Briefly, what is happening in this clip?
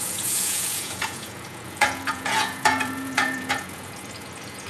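Ghee sizzling in an aluminium pot.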